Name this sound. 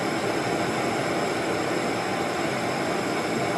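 blowtorch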